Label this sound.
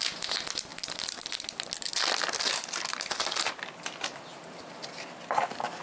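card pack wrapper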